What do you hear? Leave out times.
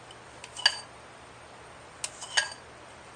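Chopsticks clinking against a glass mixing bowl of raw egg, three light taps with a short ring from the glass.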